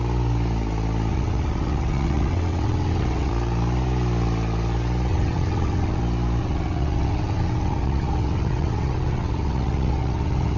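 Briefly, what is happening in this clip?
New Holland 3630 tractor's diesel engine running hard under heavy load.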